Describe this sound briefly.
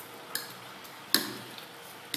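Metal forks clinking and scraping on ceramic plates as two children eat noodles: a scatter of sharp clicks.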